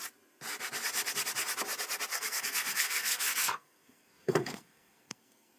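Hand sanding a CNC-milled wooden tray with a sanding block: quick, even back-and-forth rubbing strokes of sandpaper on wood, with a short pause just after the start. The strokes stop a little before three and a half seconds in, and a single brief loud sound follows about a second later.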